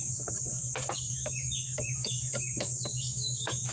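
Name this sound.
hand tool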